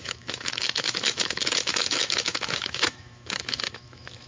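Plastic packet being crinkled and handled close to the microphone: a dense run of rapid crackles that stops about three seconds in, leaving only a few scattered clicks.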